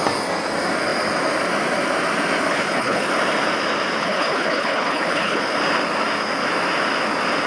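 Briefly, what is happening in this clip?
Gas torch flame hissing steadily as it heats the hot cylinder of a home-built yoke-drive Stirling engine, with faint ticking from the running engine's mechanism underneath.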